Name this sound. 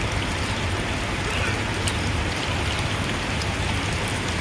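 water channel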